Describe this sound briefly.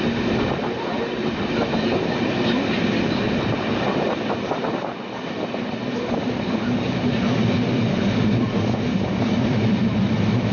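A train running at speed, its carriage wheels clattering over the rail joints, heard from an open carriage window.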